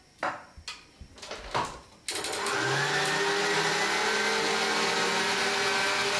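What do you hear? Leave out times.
A few light clicks and knocks.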